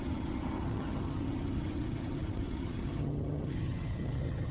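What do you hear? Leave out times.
Kawasaki KLX230SM single-cylinder engine running on the move through a Delta Barrel 4-S aftermarket exhaust.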